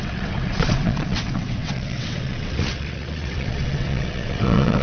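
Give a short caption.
Nissan Patrol GR 4x4's engine running at low revs while crawling over rough off-road ground, with knocks and rattles now and then.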